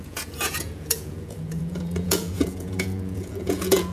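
Aluminium camping cook-set pots and lids knocking and clinking against each other as the nested pieces are lifted out and set down: several irregular knocks and clinks.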